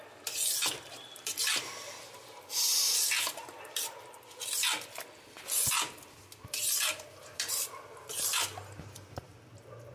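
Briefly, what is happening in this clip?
Metal ladle stirring and scraping thick, cooked khichdi in a pressure cooker pot, about a dozen scraping strokes against the pot.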